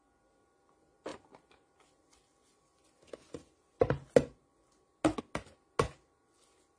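Gloved hands at work on a plastic cutting board while rolling spring rolls: a string of about a dozen sharp taps and knocks starting about a second in, the loudest a few seconds later.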